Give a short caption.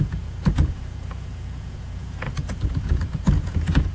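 Computer keyboard typing: faint runs of keystroke clicks broken by short pauses as a command is typed, over a low steady hum.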